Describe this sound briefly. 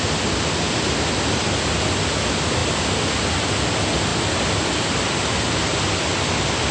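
A waterfall and the rocky stream below it rushing: a loud, steady, unbroken noise.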